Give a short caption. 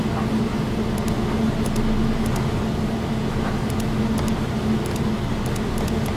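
Steady low mechanical hum throughout, with faint scattered clicks over it.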